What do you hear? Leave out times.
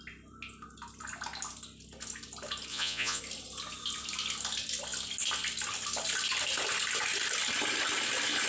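Water running from a chrome wall-mounted bib tap: a few small clicks as the handle turns.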